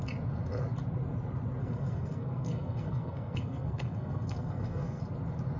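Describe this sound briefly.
Close-up mouth sounds of eating a barbecue rib: chewing, biting and lip smacks as many small scattered clicks, over a steady low background hum.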